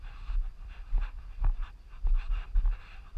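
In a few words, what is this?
breathing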